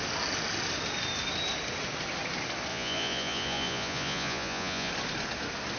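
Busy city street traffic: car and small truck engines running under a steady wash of noise, with a few brief faint high tones.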